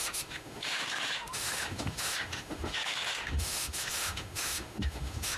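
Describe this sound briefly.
Aerosol spray paint can hissing in repeated passes, broken by short gaps, as a base coat goes onto a rifle. Sharp clicks and low knocks come between and during the passes.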